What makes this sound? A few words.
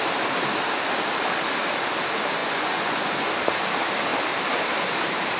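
rain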